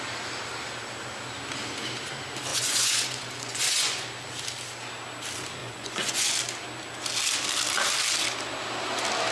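Paper napkins pulled from a tabletop napkin dispenser and handled, giving a handful of short paper rustles, with a sharp click near the end.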